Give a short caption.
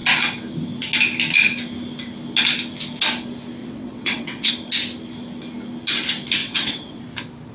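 Honda CD front-fork tubes being handled and taken apart over a metal pan.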